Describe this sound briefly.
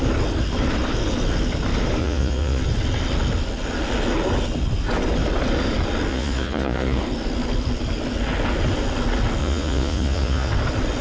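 Wind rushing over the camera microphone and the tyres of a Yeti SB140 mountain bike rolling and rattling down a dirt downhill trail, a steady loud noise with a deep rumble.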